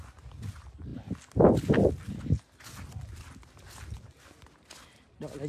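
Footsteps on grass with rustling from the handheld phone, and a louder burst about two seconds in. A voice starts near the end.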